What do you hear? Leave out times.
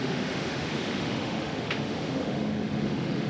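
Steady street ambience of road traffic.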